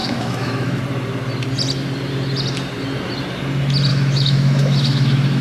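Birds chirping in short high calls every second or so, over a steady low hum that grows louder for the last couple of seconds.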